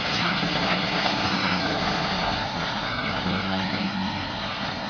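Mitsubishi Montero Sport SUV engine running steadily as it drives off through shallow water, under a steady hiss of water being pushed aside; the engine grows slightly fainter as it moves away.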